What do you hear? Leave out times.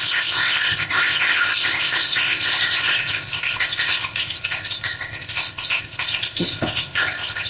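Hot cooking oil sizzling and crackling in a frying pan after frying chicken, the crackle slowly dying down.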